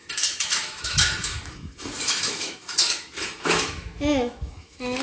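Irregular metallic clanks and knocks as the steel frame and parts of a rice huller are handled and fitted together, with a couple of short voice sounds near the end.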